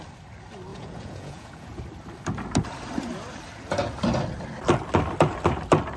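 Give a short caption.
Water splashing and knocks around a small fishing boat.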